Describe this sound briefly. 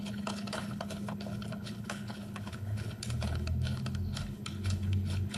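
Irregular light clicks and ticks of a small bolt being turned by hand into the metal back plate of a JuiceBox EV charger, over a steady low hum.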